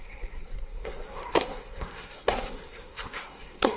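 A handful of sharp knocks, about one a second and unevenly spaced, over a steady low hum.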